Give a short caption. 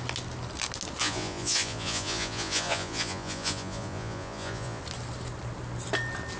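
Small wood fire of thin kindling crackling and snapping in a folding steel camp stove as it catches.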